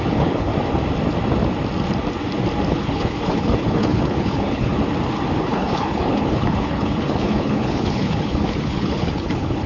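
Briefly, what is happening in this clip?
Steady rush of wind over a bike-mounted action camera's microphone as a road bike coasts downhill at about 35 mph, with the tyres' road noise underneath.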